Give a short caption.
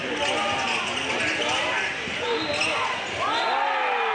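Basketball game on a hardwood gym court: the ball bouncing, sneakers squeaking several times, and players and spectators calling out and talking over one another.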